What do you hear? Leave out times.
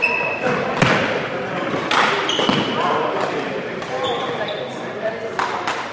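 Badminton rally in a large, echoing sports hall: sharp racket strikes on the shuttlecock.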